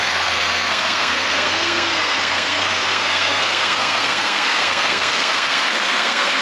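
Small waterfall pouring over a sandstone ledge: a steady rush of falling water.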